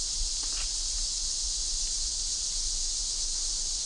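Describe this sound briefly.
Steady, high-pitched chorus of insects such as crickets, unbroken throughout, with a dozen faint clicks and ticks scattered through it.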